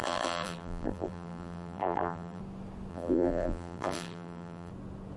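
Small bowls clinking against the stainless steel bowl of a food processor and being set down on the counter as ingredients are tipped in: a scattered handful of short, sharp knocks.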